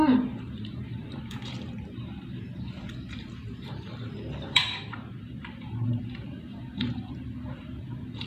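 Spaghetti being slurped and chewed, with wet mouth sounds, a steady low hum underneath and a sharp click about four and a half seconds in.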